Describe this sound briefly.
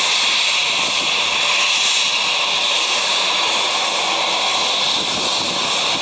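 Turbofan engines of an Embraer E195 airliner running close by as it taxis on the runway. The jet whine is loud and steady, with several high tones over a broad hiss.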